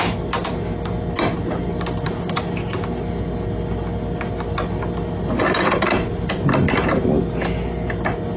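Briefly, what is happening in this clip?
Hand-lever arbor press and its steel dies clinking and clicking as a copper coin ring is pressed and handled under the ram. The sounds come as scattered sharp clicks and several short clattering clusters.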